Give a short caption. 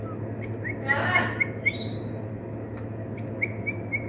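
Caged birds chirping: short chirps that rise to a high note, repeated several times.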